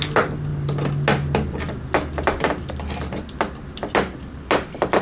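A dozen or so sharp, irregular clicks and taps from handling a graphics card and fitting its thin sheet-metal low-profile bracket.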